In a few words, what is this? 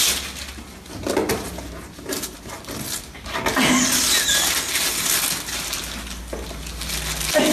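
wrapping paper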